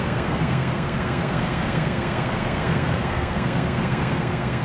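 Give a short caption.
Loud, steady rushing noise of a glassblowing factory floor, from the gas-fired furnaces and glory holes and the ventilation blowers, with a faint steady hum underneath.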